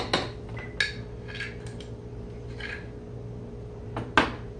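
Metal measuring spoon clinking and tapping against a glass container and a stainless steel pot while salt is measured out: several light clinks, some briefly ringing, and one sharper knock about four seconds in.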